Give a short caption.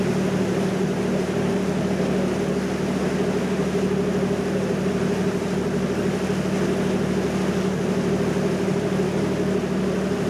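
Engine of a river cruise boat running steadily, heard on board: a constant low hum with an even rushing noise over it.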